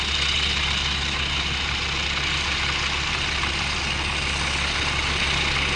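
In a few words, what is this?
airplane engine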